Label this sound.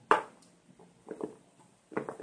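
plastic wrap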